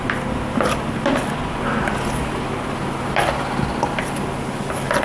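A handful of light clicks and taps, spread out, as a utensil scrapes shredded salad vegetables out of a plastic colander into a steel bowl.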